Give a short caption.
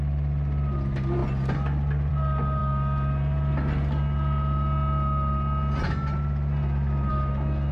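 Skid steer's diesel engine running steadily.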